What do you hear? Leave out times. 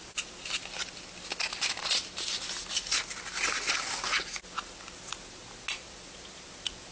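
Hands handling and opening small cardboard makeup boxes.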